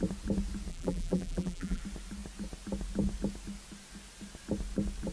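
Foam-tipped blending brush dabbed and swirled quickly over cardstock, laying on ink in a run of short, soft strokes about four a second. The strokes pause briefly and then come again a few more times near the end.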